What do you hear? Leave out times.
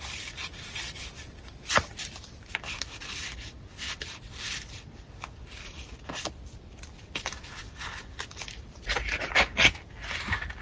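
Hands handling paper stickers and stamp-shaped paper pieces.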